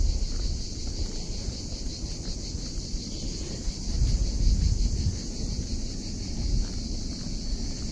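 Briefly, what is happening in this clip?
Steady, high-pitched insect chorus: a continuous shrill buzz that does not let up.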